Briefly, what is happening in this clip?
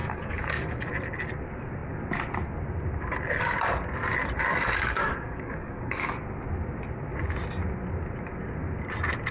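Blue crabs being dropped into a pot of boiling broth, their shells clicking and clattering against each other and the aluminium pot.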